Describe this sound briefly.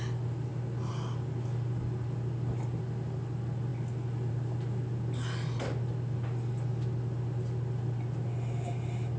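A person gulping a drink from a mug over a steady low hum.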